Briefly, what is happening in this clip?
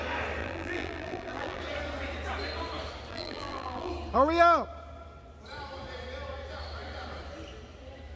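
Basketball game in a gym: a ball bouncing on the hardwood floor, short high shoe squeaks and players' and spectators' voices, echoing in the large hall over a steady low hum.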